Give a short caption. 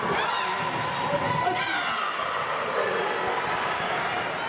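Indoor volleyball play: the ball being hit and bouncing on the court amid many voices of players and spectators calling and talking in a gym hall.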